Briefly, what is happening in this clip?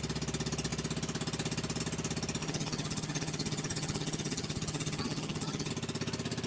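A fishing boat's engine running loudly and steadily at an even speed.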